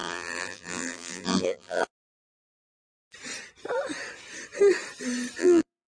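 Short gasps, breaths and effort cries from a voice actor, cut into two clipped bursts with a dead-silent gap between them.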